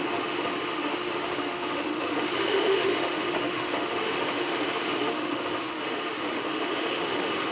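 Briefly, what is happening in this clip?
Metal lathe running with a steady mechanical whine while a boring bar opens up the bore in the spinning workpiece.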